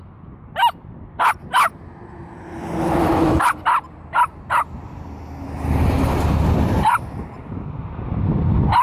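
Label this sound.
dog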